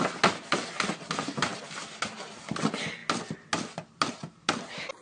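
A paper shopping bag rustling and crackling in quick, irregular clicks as a cat paws and scrabbles in it. The crackling stops about four and a half seconds in.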